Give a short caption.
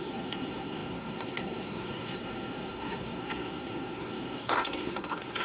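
Light clicks and clatter of hands handling the metal case of a switch-mode power supply as its aluminium cover is slid off.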